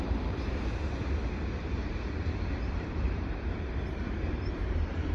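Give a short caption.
Double-stack container freight train's well cars rolling past, a steady rolling noise of steel wheels on rail with no change through the pass.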